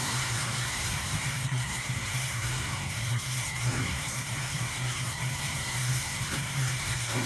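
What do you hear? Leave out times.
Steam locomotive K 153 standing in steam, hissing steadily over a low constant hum.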